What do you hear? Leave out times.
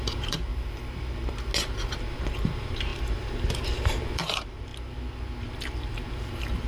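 Metal fork and spoon clinking and scraping against a ceramic plate in scattered, irregular sharp clicks, over a low steady hum.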